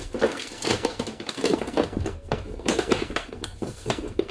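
Clear plastic bag of black oil sunflower seeds crinkling and rustling as it is handled, a loud dense crackle that cuts off sharply near the end.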